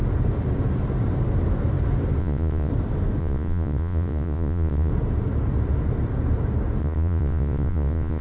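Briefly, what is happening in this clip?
A 2022 Jeep Compass Latitude being driven, giving a steady low road and engine rumble that holds even throughout.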